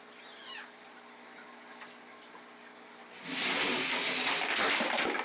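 Water splashing and sloshing loudly for about two seconds, starting a little past halfway, then one more short splash near the end.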